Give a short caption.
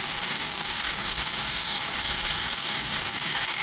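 Steaks searing in oil in an enameled cast-iron skillet: a steady sizzle, with a few short clicks now and then.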